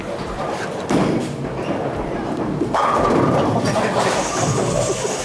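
Bowling-alley din: a lightweight six-pound bowling ball rolling down the lane and knocking pins, with a rumble that swells about a third of the way in and again past halfway, amid voices.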